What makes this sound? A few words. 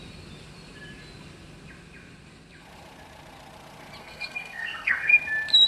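bird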